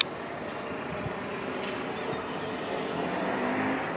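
Steady rumbling vehicle noise that grows gradually louder, with one brief click near the start.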